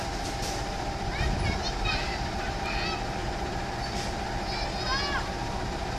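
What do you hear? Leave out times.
A KAI CC 206 diesel-electric locomotive creeps toward a signal at low speed. Its engine gives a steady low rumble under a steady high hum, and short high chirps come and go over it.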